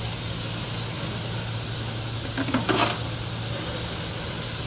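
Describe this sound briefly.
Steam hissing steadily from a standing HSB 2-10-2 steam tank locomotive, over a steady low hum, with a few sharp knocks.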